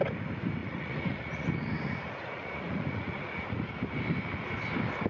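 Lockheed CC-130J Hercules' four Rolls-Royce AE 2100 turboprops running with the aircraft standing on the ramp. A steady rumble with a thin, constant high whine over it.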